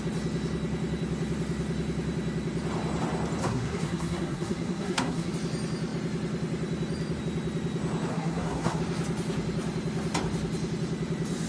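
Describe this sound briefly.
LS-A6 fully automatic bottle blow moulding machine running: a steady machine hum.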